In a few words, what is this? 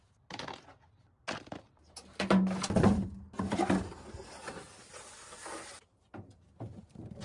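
pressure washer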